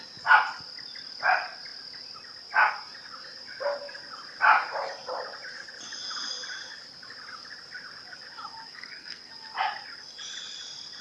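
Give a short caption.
Rural dawn chorus: a steady high insect drone under scattered short bird calls.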